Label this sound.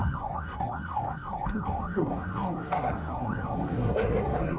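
police siren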